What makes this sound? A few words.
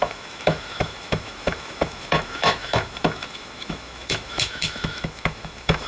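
ink pad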